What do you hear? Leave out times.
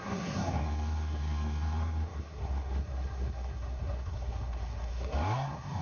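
Supercharged V8 of a modified 2016 Corvette Z06, with a ported blower and long-tube headers, running loud as the car drives past. The sound cuts abruptly a couple of times.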